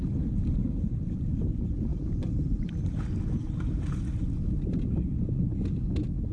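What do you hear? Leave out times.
Steady wind noise on the microphone, with a few faint light knocks now and then.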